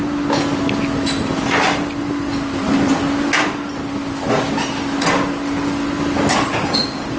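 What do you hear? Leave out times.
Komatsu PC130 crawler excavator's engine running steadily as the machine climbs onto a steel truck trailer.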